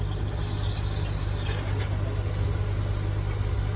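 Hot air rework gun running over a circuit board: a steady low hum from its blower with a soft hiss of air, heating the board to work an IC.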